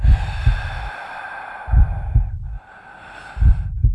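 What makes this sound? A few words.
breathing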